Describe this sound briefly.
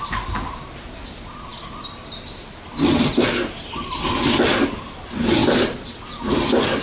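Birds chirping.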